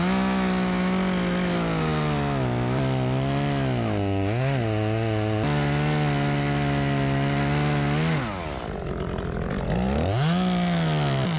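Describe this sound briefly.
Echo gas chainsaw revving up in four bursts and idling in between.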